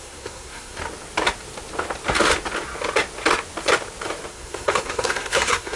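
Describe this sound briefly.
Rummaging: irregular clicks, knocks and rustles of small objects being picked up and moved about.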